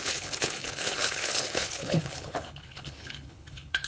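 Clear plastic bag crinkling as hands pull a small AC power adapter out of it, busy for about two and a half seconds and then quieter. A sharp click just before the end.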